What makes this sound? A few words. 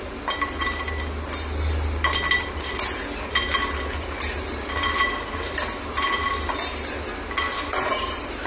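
spatula and wok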